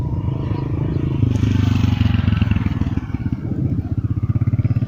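Small motorcycle engine running as the bike rides past close by on a wet road, with tyre hiss swelling as it passes about one and a half seconds in, then the engine note carrying on as it moves away.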